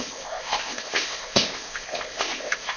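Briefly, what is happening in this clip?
A steady high-pitched insect drone.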